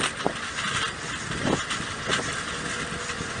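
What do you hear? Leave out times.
Bicycle riding along a paved street: a steady rush of tyre and wind noise, with scattered sharp knocks and rattles from the bike.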